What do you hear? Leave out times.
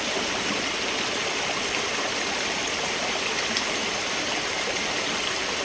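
Small stream running steadily, a continuous rush of water. It is overlaid with a copy of the same stream sound EQ-boosted at the peak frequencies of a higurashi cicada call, which adds several faint steady high tones over the rush.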